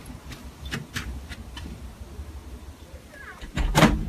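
Light clicks and taps of footsteps and handling on a hard floor, with one louder bump about four seconds in.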